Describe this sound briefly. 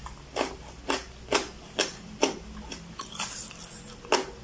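Close-miked chewing and biting of food, with many irregular sharp wet mouth clicks and small crunches.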